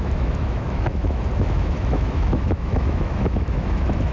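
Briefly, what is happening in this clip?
Loud, steady rumble of a moving vehicle with wind buffeting the microphone.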